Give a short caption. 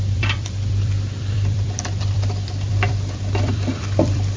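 Small scattered clicks, taps and rustles of artificial plastic plants being handled and pushed into dry coco-fibre substrate in an acrylic enclosure.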